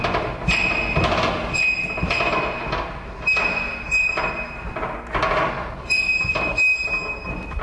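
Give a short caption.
Steel lock connecting rod being fed along the underside of a four-post lift's runway, scraping metal on metal in several drawn-out strokes, each with a high squeal.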